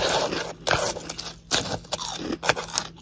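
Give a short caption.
Close-miked crunching and chewing of freezer and humidifier frost (soft ice shavings) in the mouth.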